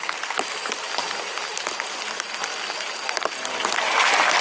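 Heavy rain pattering, with sharp drops striking close by. About three and a half seconds in, stadium crowd clapping swells up.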